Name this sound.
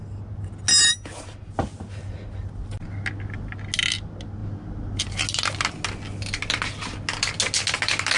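spray can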